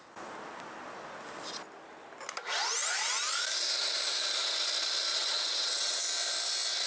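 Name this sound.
miter saw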